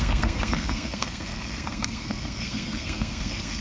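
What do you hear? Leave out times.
Canyon Spectral CF carbon mountain bike riding a rough dirt trail: tyres rolling over rocks and roots, with the chain and frame rattling over bumps and wind buffeting the microphone.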